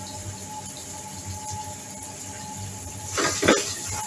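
A spatula stirring and scraping through wet tomato-and-onion masala in an aluminium pot: a quick cluster of scrapes about three seconds in, over a faint steady hiss.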